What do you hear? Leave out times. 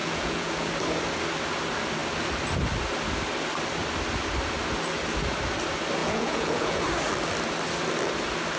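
A fan's steady hum.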